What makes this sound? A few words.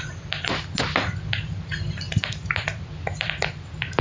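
handling noise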